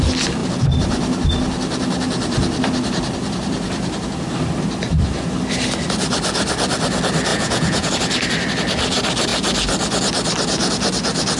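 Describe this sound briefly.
Colored pencil shading on paper: a soft, scratchy rubbing of repeated back-and-forth strokes. A few light knocks come through, and a steady low hum runs underneath.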